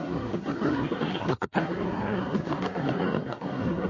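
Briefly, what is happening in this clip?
Fireworks and firecrackers going off all around: a dense, continuous run of bangs and crackle at many distances.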